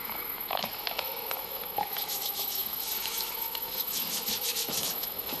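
A few light knocks about half a second in, then soft rustling and faint ticking from communion vessels and cloth being handled at the altar, over a faint steady hum in a quiet church.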